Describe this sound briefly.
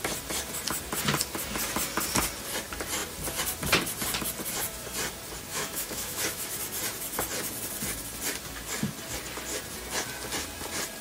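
Colored pencils shading on paper, two people coloring at once: many short, faint strokes in irregular succession.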